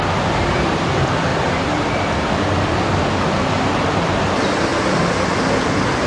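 Steady rush of river water flowing over a stony bed.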